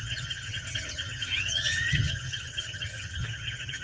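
Steady, fast-pulsed chirring of insects, with a few rising bird whistles about one and a half to two seconds in and some faint, soft, low arched notes. A short, soft, low thump comes about two seconds in.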